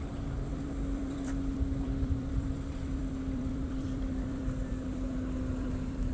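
Ro-ro passenger ferry's engines running close offshore, a steady low hum and rumble, with wind buffeting the microphone.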